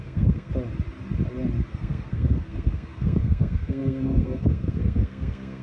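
A person talking in short stretches over an uneven low rumble of moving air buffeting the microphone.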